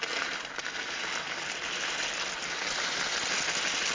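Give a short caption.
Dry elbow macaroni poured from a cardboard box into a pot of broth.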